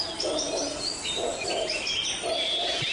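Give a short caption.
Jungle ambience.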